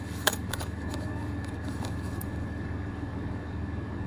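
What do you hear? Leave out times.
Stainless steel keychain multitool and its ring and carabiner clinking as they are handled.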